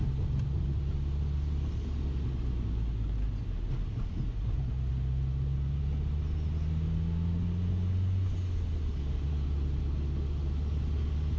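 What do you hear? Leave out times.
2004 Subaru Impreza WRX STI's turbocharged flat-four engine running steadily at road speed, with tyre and road noise.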